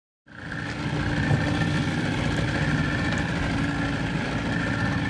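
Small boat's outboard motor running steadily, coming in just under half a second in, with a couple of sharp knocks near the end.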